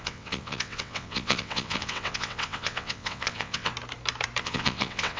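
Fast typing on a buckling-spring mechanical keyboard: a dense, steady stream of sharp clicks, several a second, each from a key's spring buckling and snapping as it is pressed.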